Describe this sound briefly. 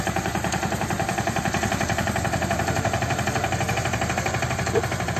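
DK Champion 10 HP mini tractor's single-cylinder diesel engine chugging at a steady working speed in a rapid, even beat while it drives a crop-spraying rig.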